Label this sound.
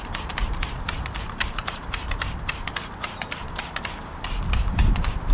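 trigger sprayer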